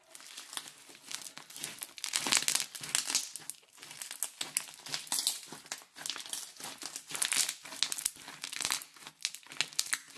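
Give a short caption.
Hands squeezing and stretching glossy slime studded with small coloured beads, giving crackly, crinkling squishes.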